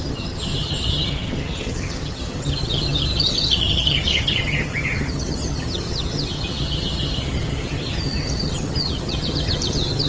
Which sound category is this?
Soundscapes > Nature